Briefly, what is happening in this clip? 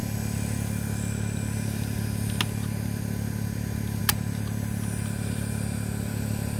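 Steady low hum, with a few short sharp clicks scattered through it.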